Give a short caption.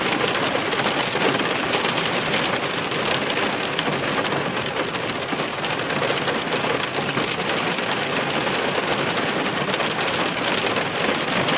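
Steady rain falling on a surface: a dense, even hiss of many small drops striking.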